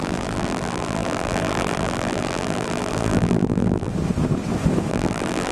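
Wind buffeting the microphone on a ferry's open deck over a steady rush of wind and sea. About three seconds in, the buffeting grows stronger and gustier.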